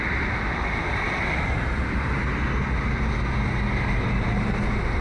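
Steady road traffic noise with wind on the microphone; about halfway in, the low hum of a vehicle engine joins it.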